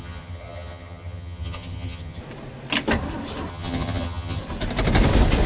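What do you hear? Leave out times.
Starter cranking a 1974 Ford F250's engine in several bursts without it starting.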